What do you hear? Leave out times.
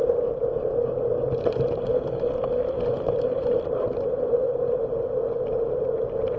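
Steady riding noise picked up by a bike-mounted camera on a moving bicycle.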